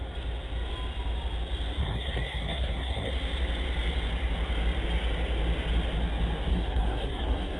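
Lead diesel locomotives of a CSX freight train, a GE ES44DC followed by a GE Dash 8-40C, passing close by with a heavy low engine rumble and the rush of wheels on rail, growing steadily louder as the units go by.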